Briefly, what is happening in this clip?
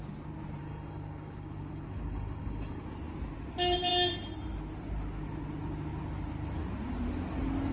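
Street traffic.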